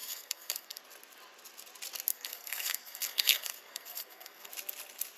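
Kitchen knife sawing through a toasted bagel, its crisp crust crackling and crunching in short bursts, with the parchment paper under it crinkling.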